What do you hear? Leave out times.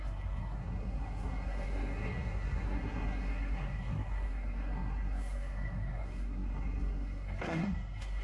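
Caterpillar M316D wheeled excavator's 124 kW diesel engine running steadily under load with a steady hum, as the machine moves and works its boom.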